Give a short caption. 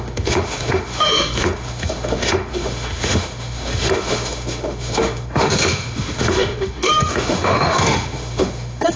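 Kitchen knife chopping through an onion onto a wooden cutting board in irregular knocks, mixed with clinks of dishes and cutlery.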